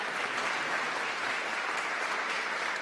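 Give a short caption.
A seated audience applauding steadily, many hands clapping together.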